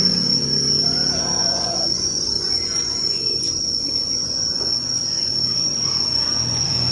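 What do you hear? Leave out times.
Steady, high-pitched insect chirring, unbroken throughout.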